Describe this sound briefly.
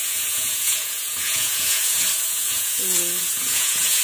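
Chicken pieces and sliced onion sizzling in hot oil in a stainless steel frying pan, with a spatula stirring them and lightly scraping the pan.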